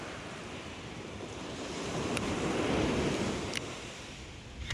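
Ocean surf washing up a sandy beach, swelling to a peak about three seconds in, with wind rumbling on the microphone. Three sharp, light clicks stand out over it.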